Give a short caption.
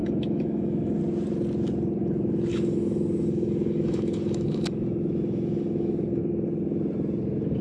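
A boat motor running steadily.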